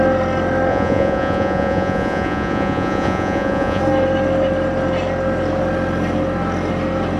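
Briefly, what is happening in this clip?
TYM T264 compact tractor's three-cylinder diesel engine running at a steady speed while it tows a broadcast spreader across tilled soil.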